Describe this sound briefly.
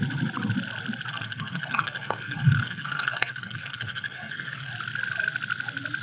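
Frogs calling in a steady, fast-trilling night chorus, with rustling and light footfalls through wet grass and leaves.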